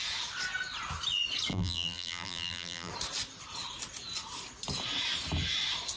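Small birds chirping, a quick run of short repeated chirps between about one and two and a half seconds in, over a few light clicks of a knife slicing chillies in the hand over a wok. A dull thump about two seconds in is the loudest sound.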